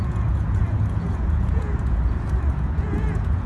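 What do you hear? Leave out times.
Steady low rumble of wind on the microphone, with faint voices in the background.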